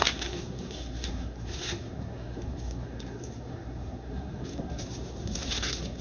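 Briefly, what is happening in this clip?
Plastic film crinkling in a few short crackly bursts.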